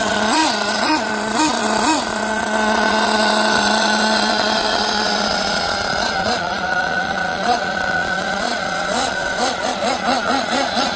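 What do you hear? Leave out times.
1/8-scale Team Losi 8IGHT nitro buggy's small glow engine revving up and down as it drives, the pitch rising and falling with the throttle.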